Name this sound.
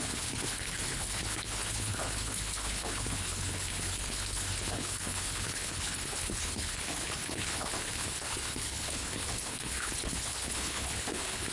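rain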